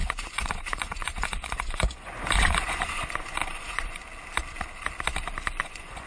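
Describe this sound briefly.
Downhill mountain bike ridden fast over a rocky dirt trail, heard from a camera mounted on the rider: constant rattling and knocking of tyres, frame and mount over stones, with several heavier thumps.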